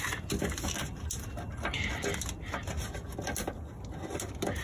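Hand groping under a tractor's plastic floor cover among the wiring harness, giving scattered light clicks and rustles.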